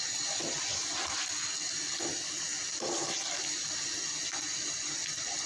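A slotted spatula stirs vermicelli in simmering milk in a pan, making faint wet squishing and scraping over a low bubbling hiss, with a few soft knocks against the pan. The milk is coming to the boil as the sheer khurma thickens.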